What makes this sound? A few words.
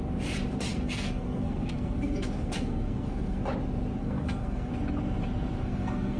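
metal parts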